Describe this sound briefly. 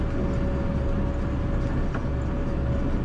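Massey Ferguson 5445 tractor's 4.4-litre Perkins common-rail diesel running steadily.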